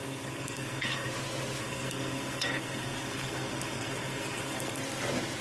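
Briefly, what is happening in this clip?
Oil sizzling faintly in a frying pan, with a few sharp metallic clicks from a stainless mesh strainer being tapped and moved over the pan.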